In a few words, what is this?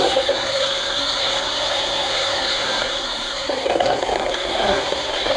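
combat robot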